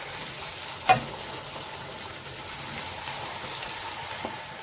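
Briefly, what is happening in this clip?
Butter-and-flour halva mixture sizzling steadily in a frying pan.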